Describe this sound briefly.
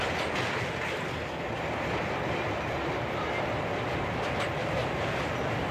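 Train running across a steel truss bridge, heard from inside a coach at an open window: a steady loud rumble and rattle of wheels on the rails, with a few sharper clacks.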